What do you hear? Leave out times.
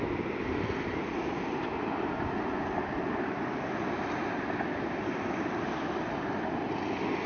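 Low sea surf washing onto a sandy beach: a steady rushing noise that swells a few times as waves break, with wind buffeting the microphone.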